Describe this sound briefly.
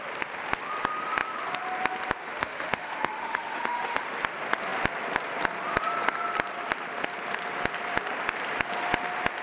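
Large audience applauding steadily, with scattered shouts and whoops of cheering rising above the clapping.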